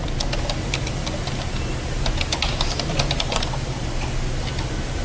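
Typing on a computer keyboard: a run of quick, irregular key clicks through the first half, thinning out later, over a steady low hum.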